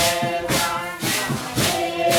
Mapia- Amazonas, Brazilië - santo daime - church
Santo Daime church is founded in the 1930's by Raimundo Irineu Serra aka mestre Irineu. He was a rubber tapper and at one time visited by the holy virgin Mary who instructed him to start this new religion which includes drinking of ayahuasca ('daime') and sing. During festival they are also dancing, from sunset to dawn.
Amazonas, Região Norte, Brasil